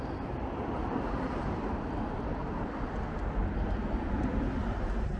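Steady road traffic noise from a city street, with a low rumble throughout.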